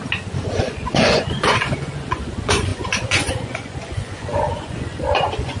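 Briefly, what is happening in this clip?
Scattered small clicks and knocks of screws and a white metal table frame being handled during assembly.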